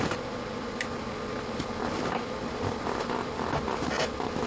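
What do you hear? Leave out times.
A steady electrical buzz under irregular small clicks and crackles.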